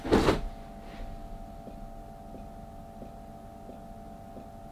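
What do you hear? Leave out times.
A steady electrical hum with several fixed tones, broken by dull thumps.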